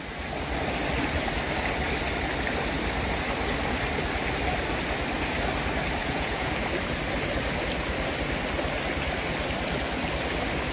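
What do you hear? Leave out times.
A shallow rocky stream flowing over stones.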